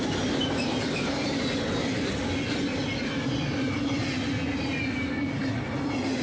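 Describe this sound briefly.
Double-stack container train's well cars rolling past close by at speed: a steady loud rumble of steel wheels on the rails over a constant low drone, with faint high wheel squeals gliding in pitch.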